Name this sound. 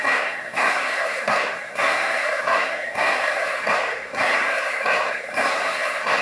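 steam locomotive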